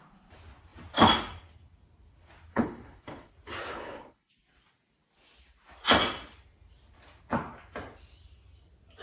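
Barbell split jerks: several sharp thuds a second or two apart as the lifter's feet land in the split on rubber gym flooring, with hard breaths between.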